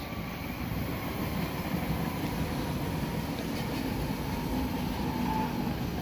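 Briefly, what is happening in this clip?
SEPTA Silverliner IV electric commuter train passing close by, its wheels and running gear rumbling on the rails.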